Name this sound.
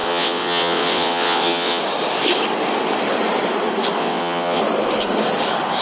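insects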